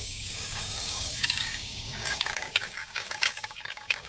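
Aerosol spray can hissing steadily as it sprays a coating onto a vinyl door panel. It stops about two seconds in, and a run of quick, sharp clicks follows.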